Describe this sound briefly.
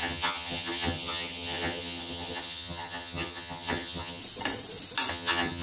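Chopped green chillies sizzling in oil in a nonstick kadai as a steel spoon stirs them in with dry roasted gram flour, the spoon clicking and scraping against the pan many times.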